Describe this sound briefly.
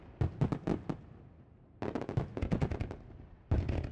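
Fireworks display: rapid volleys of bangs and crackling from bursting shells, in clusters with short gaps.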